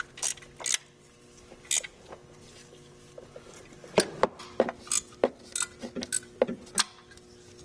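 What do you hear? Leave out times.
Hand ratchet clicking in short runs, with light metal clinks of bolts and a steel cover plate being fitted, over a faint steady hum.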